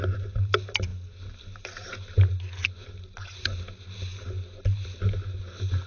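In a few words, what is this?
grass rustling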